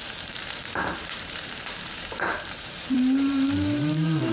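Wagyu beef and vegetables sizzling steadily on a tabletop grill plate, with a few sharp clicks, the loudest about two and a half seconds in. Near the end a voice hums a long 'mmm' of enjoyment that falls away at the close, with a second lower hum that rises and falls under it.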